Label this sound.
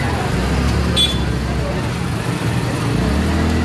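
crowd and engine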